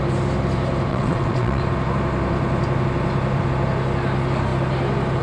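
Canal tour boat's engine running steadily underway: an even, low drone with a steady hum.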